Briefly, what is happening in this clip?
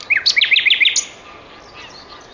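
Bee-eaters calling.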